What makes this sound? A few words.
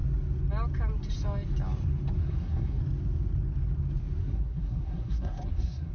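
car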